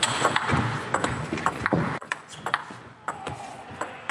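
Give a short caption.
Table tennis ball being hit back and forth in a rally.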